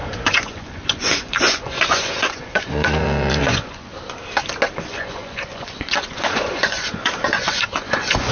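Eating sounds at close range: scattered clicks and taps of a spoon against a metal plate, with chewing. A short low hum lasts about a second, a little over two and a half seconds in.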